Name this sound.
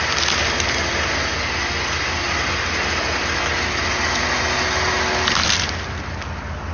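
winch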